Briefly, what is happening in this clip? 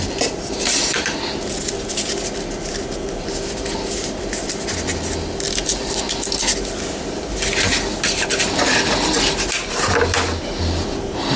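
Hands handling cardboard tube packaging and a stylus: scattered rubbing and scraping with a few sharp clicks.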